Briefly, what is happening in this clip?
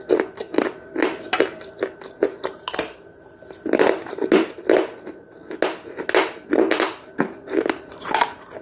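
Sticks of white chalk bitten and chewed close to the microphone.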